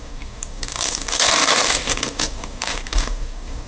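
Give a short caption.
Foil trading-card pack wrappers crinkling and tearing as they are ripped open and crumpled by hand.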